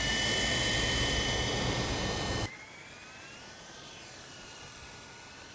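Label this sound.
RC helicopter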